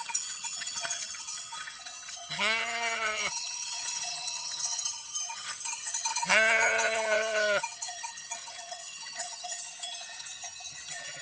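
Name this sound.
livestock bells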